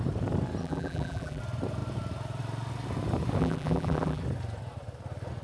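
Small motorcycle engine running at low speed with a steady low pulse, easing off and getting quieter near the end.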